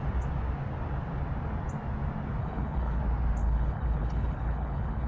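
Steady rumble of road traffic crossing the bridge overhead, with two sharp clicks near the end.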